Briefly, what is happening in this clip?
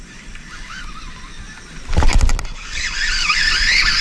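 A cast with a Shimano Metanium DC baitcasting reel.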